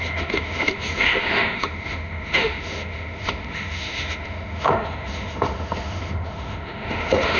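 A mixer-grinder jar being emptied of ginger-garlic paste by hand: soft scraping and squelching of paste, with a few sharp knocks of the jar, the loudest about halfway through and another near the end, over a low steady hum.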